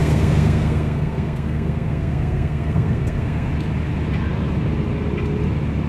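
A Tata Indigo eCS at about 80 km/h on a highway, heard inside the cabin: its engine and tyre and road noise make a steady low drone.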